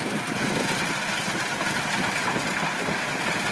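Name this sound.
road reclaimer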